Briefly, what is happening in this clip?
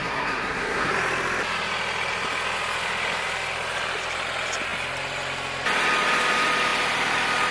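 Diesel engine of a compact tractor with loader and backhoe, running steadily.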